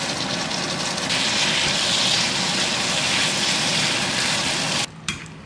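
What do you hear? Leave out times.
Floured eggplant pieces sizzling as they fry in oil in a pan, with stirring from a spoon.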